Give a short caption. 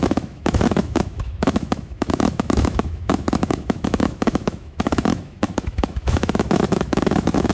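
Aerial shells of a daytime fireworks display bursting in a rapid, near-continuous barrage of loud bangs and reports, with a few brief lulls.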